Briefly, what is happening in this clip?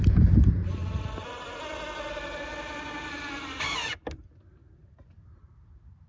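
Cordless drill/driver driving two-inch star-head screws through a cedar shutter board into the house wall.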